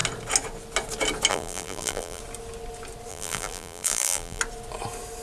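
Small metal screws being worked out and handled by gloved hands: faint scattered metallic clicks and ticks, with one sharper clink about four seconds in, over a faint steady hum.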